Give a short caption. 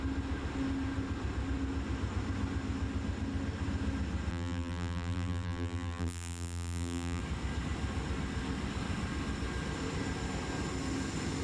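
Amtrak GE Genesis P42DC diesel locomotive running close by, a loud, steady engine drone with a constant low hum.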